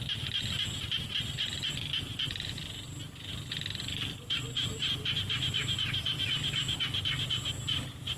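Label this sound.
frog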